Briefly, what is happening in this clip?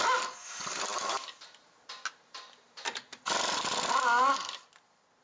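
Impact wrench hammering the lug nuts loose on a car's front wheel, in several short bursts.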